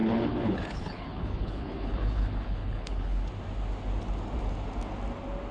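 Low steady rumble of a road vehicle, loudest through the middle, with a few faint sharp clicks over it.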